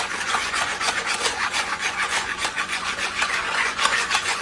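Wire whisk scraping rhythmically around a plastic mixing bowl, whisking milk into vanilla instant pudding mix, several quick scratchy strokes a second.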